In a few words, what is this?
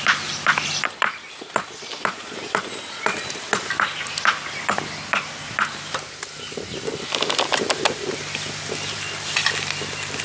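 knocking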